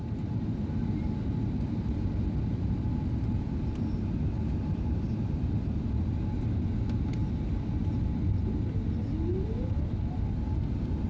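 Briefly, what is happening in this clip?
Steady low rumble of airflow and engines inside an Airbus A380's passenger cabin on its landing approach, with a faint steady whine above it.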